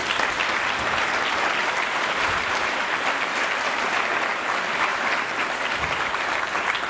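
Audience applauding steadily, a dense clatter of many hands clapping, easing off slightly near the end.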